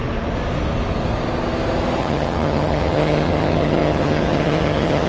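A car coming up a steep hillside road, its engine and tyres getting steadily louder as it approaches.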